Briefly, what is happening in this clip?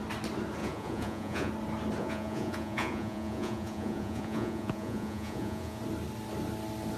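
Steady machine hum with several fixed tones, under a faint hiss of spraying water mist.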